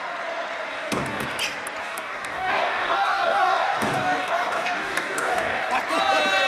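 Table tennis ball clicking sharply off rubber paddles and the table during a short rally, followed by voices calling out in the hall, with a long falling-pitched call near the end.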